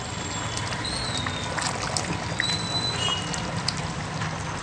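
A ladle stirring thick chicken curry gravy in a metal pot, with scattered light clicks of the ladle against the pot over a steady background hum.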